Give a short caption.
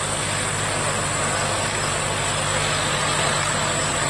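Steady high-pitched trill of insects in the grass.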